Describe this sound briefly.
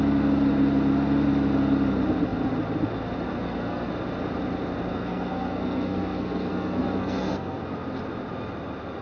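A 1997 Lexus LX450's 4.5-litre straight-six engine runs at crawling speed on a rough trail.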